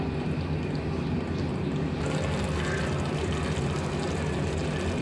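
Thick beef spleen curry simmering in a pan over a low flame, the gravy bubbling and sizzling softly and steadily, a little brighter from about one and a half seconds in.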